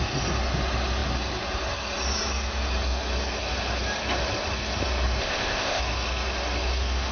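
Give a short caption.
Diesel engines of CAT 320C hydraulic excavators running steadily under digging load, a low continuous drone.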